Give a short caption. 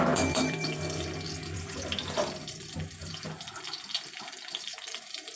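Whole cumin seeds and green chillies crackling and sizzling in hot oil in a wok, with a spatula stirring and scraping in the pan.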